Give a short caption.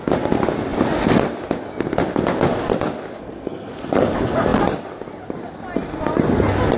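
Fireworks and firecrackers going off all around in a continuous, irregular stream of sharp bangs and crackles.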